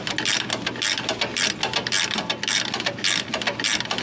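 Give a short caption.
Hand ratchet's pawl clicking as the sway bar end link nut is tightened.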